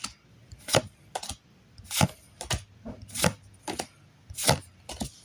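Pokémon trading cards being flipped through one at a time, each card moved to the back of the stack with a short click, about every half second.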